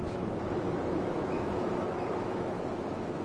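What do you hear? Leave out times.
103-series electric commuter train passing close by.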